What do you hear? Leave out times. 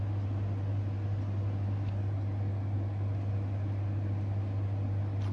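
Steady low hum with a few faint clicks.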